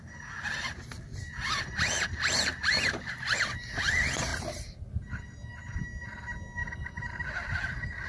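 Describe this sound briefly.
RC rock crawler's electric motor and gearbox whining, rising and falling in pitch with the throttle as the truck climbs rock.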